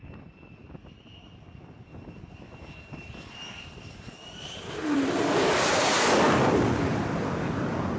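F-35 Lightning II fighter jet on its landing on a carrier deck: the high whine of its turbofan grows steadily louder on approach. Then a loud roar of jet noise swells as it touches down and passes, and cuts off sharply near the end.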